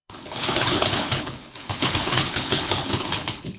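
A flexible corrugated plastic hose being swished and dragged across a vinyl floor, a loud rattling, scraping rush with many quick clicks, starting a moment in and dying away near the end.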